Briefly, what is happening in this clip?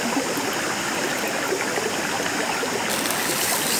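Steady rush of a flowing river. Over it, a camp frying pan on a portable gas stove sizzles and crackles in stretches as margarine melts and bread fries in it.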